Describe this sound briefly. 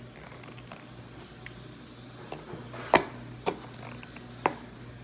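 Needle-nose pliers clicking and tapping as they grip at the metal pin in a high-heel shoe's heel: about six short, sharp clicks at irregular spacing over a faint steady hum.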